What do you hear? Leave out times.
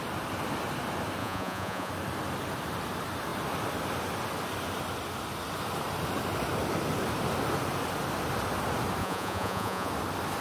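Surf breaking on a sandy beach: a steady wash of waves that swells a little now and then.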